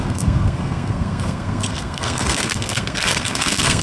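Clear polythene bag crinkling and rustling as a folded cloth top is pushed into it. The crinkling grows louder and denser from about halfway through, over a low steady background hum.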